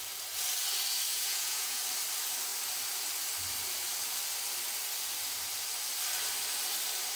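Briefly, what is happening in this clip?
Marinated chicken breast steaks sizzling in hot oil on a ribbed grill pan as pieces are laid on.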